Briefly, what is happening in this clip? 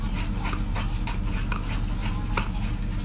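Wooden chopsticks tapping and scraping against a ceramic rice bowl and a plastic food container, a string of light clicks while pickled greens are picked up and laid on rice.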